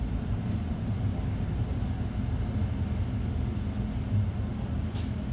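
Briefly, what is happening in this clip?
City bus engine and road rumble heard from inside the cabin while the bus drives between stops.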